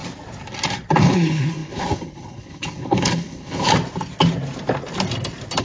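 Old wiring being pulled and handled behind a VW Karmann Ghia's dashboard: rustling and scattered clicks and scrapes of wires and connectors, with a short vocal sound about a second in.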